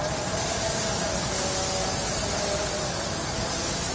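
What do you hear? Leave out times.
Automatic gantry car wash running: water spraying and the rotating brushes turning over a van, a steady rushing hiss.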